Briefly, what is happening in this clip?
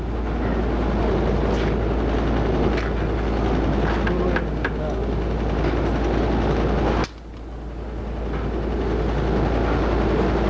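Wire nail making machine running, a continuous mechanical clatter with light clicks over a steady low hum.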